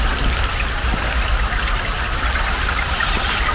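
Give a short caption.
Small shallow woodland stream trickling and flowing steadily over stones, with a low steady rumble underneath.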